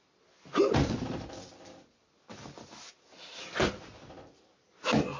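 Three heavy blows landing on a hanging punching bag, a sharp thud each, about half a second in, again past the middle and once more near the end.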